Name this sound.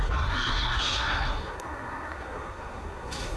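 goose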